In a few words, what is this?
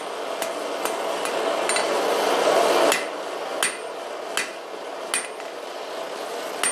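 hammer on anvil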